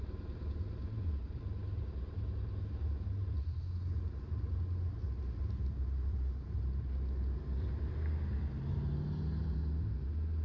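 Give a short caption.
BMW R1150RT's boxer-twin engine idling with a steady low rumble while the motorcycle stands still.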